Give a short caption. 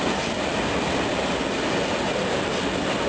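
Freight train of covered sliding-wall wagons rolling past close by: a steady loud rumble and clatter of steel wheels on the rails, with a faint squeal from the wheels on the curve.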